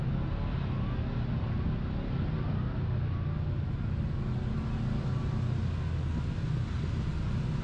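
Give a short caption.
Kawasaki Teryx KRX 1000 side-by-side driving along a trail: its parallel-twin engine drones steadily under the noise of the ride.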